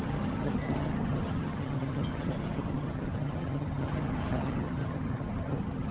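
Car ferry's engines running under way, a steady low drone with a constant hum, under an even rushing noise.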